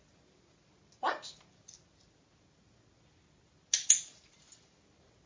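A handheld dog-training clicker clicked about three and a half seconds in: two sharp, quick clicks a fraction of a second apart, marking the puppy's eye contact.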